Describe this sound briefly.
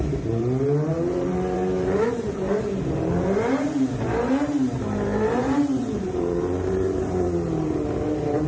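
Motorcycle engine revved again and again, each blip rising and falling in pitch.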